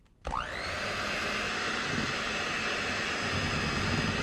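Electric hand mixer switching on about half a second in, its motor whine rising as it comes up to speed, then running steadily as its beaters whip cake batter.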